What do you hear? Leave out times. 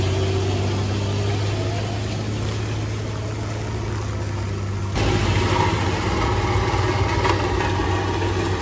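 Hino cargo truck's diesel engine running steadily as the truck pulls past and away, easing off slightly.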